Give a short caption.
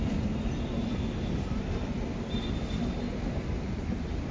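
MEMU electric multiple-unit train running along the track as it departs, a steady rumble of wheels on rail with a low hum, easing slightly as the train draws away.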